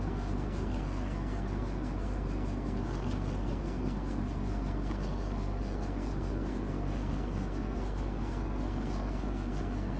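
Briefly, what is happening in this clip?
Korat cat purring steadily while its chin and cheeks are scratched, with the soft rasp of fingers rubbing through its fur.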